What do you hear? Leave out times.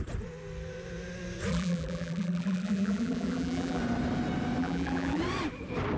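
The brushless motors and propellers of a 5-inch FPV quadcopter (iFlight Nazgul Evoque F5) buzzing, the pitch rising and falling constantly with the throttle.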